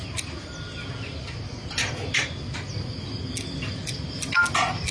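Rural ambience: insects chirping steadily in a high, thin band, with scattered short ticks and chirps. A brief sharper, louder chirp comes about four and a half seconds in.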